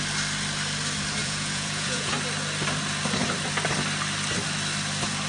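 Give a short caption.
Steady hum and hiss of automated factory machinery on an aluminum-tube laser marking line, with scattered light clicks and ticks from the tube-handling mechanisms.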